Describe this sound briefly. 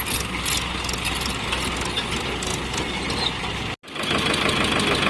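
Diesel engine of a hydraulic crawler excavator running steadily while it digs sand.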